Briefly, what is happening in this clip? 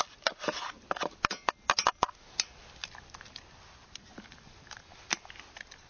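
Cooking sounds at a metal pot.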